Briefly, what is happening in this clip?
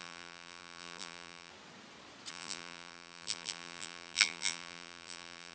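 Kitchen knife cutting fresh strawberries held in the hand: a string of faint, sharp, irregular clicks as the blade goes through the fruit.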